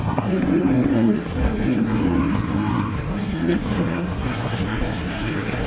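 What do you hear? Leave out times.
Dirt bike engines running and revving on an off-road racecourse, their pitch rising and falling with the throttle.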